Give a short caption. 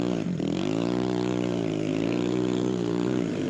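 Kawasaki KLX140 dirt bike built up to 170 cc with a BBR D3 exhaust, its single-cylinder four-stroke engine running hard under load in deep snow.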